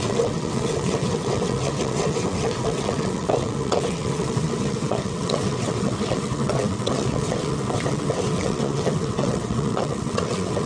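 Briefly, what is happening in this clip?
Metal slotted spatula stirring thick curry in an aluminium kadai, with frequent light clicks and scrapes against the pan over a steady sizzle and low hum.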